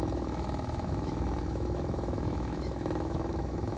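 Small outboard motor running steadily, a continuous rapid pulsing engine sound.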